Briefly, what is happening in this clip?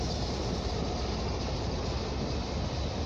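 Pakistan Railways GMU-15 diesel-electric locomotive passing close by, its engine and wheels on the rails making a steady heavy rumble.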